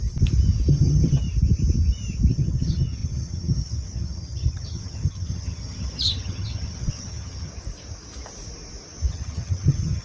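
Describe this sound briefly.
A steady high-pitched insect drone.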